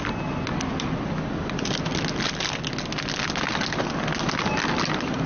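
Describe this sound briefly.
Irregular crinkling and crackling handling noise close to the phone's microphone while walking, over a steady low hum.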